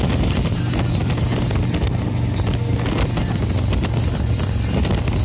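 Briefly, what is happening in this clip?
Harley-Davidson Road Glide Special's V-twin engine running steadily at freeway cruising speed, with heavy wind rush on the microphone.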